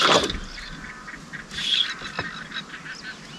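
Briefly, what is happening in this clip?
Waterbirds giving a few nasal honking calls.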